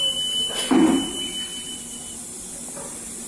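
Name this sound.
beep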